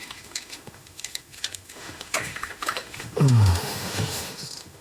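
Metal hand tools clicking and clinking against the engine parts of an old Harley-Davidson flathead as it is worked on, in scattered irregular taps. A brief falling tone sounds a little past three seconds in.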